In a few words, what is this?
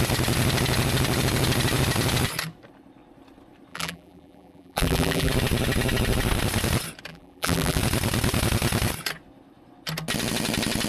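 impact wrench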